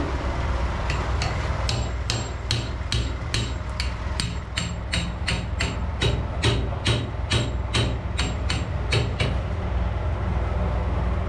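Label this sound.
knife chopping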